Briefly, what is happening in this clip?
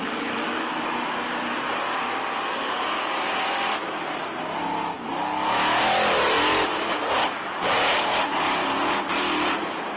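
Bigfoot #4 monster truck's engine revving loudly, its pitch climbing and dropping again and again as it is driven hard across the arena.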